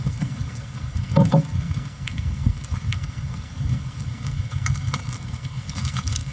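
Roborowski hamster gnawing and nibbling at a woven carrot-shaped chew toy: faint scattered crackles and clicks, with one louder knock about one and a half seconds in, over a low steady hum.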